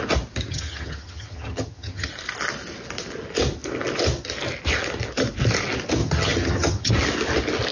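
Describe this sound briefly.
Hands kneading and folding glossy slime mixed with sequins, glitter and plastic beads, making a continual run of small crackles and clicks.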